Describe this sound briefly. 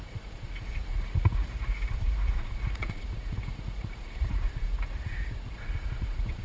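Handling noise from a scoped hunting rifle being lifted out of an open Jeep.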